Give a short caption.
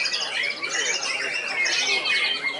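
White-rumped shamas (murai batu) singing over one another, a dense, continuous tangle of sharp whistles and fast rattling trills.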